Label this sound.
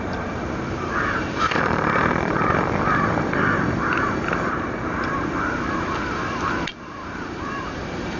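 bird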